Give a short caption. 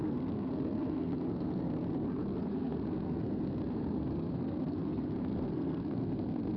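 Steady, loud rumble of an airliner's jet engines and cabin noise, heard from a window seat over the wing as the plane rolls along the ground ahead of takeoff.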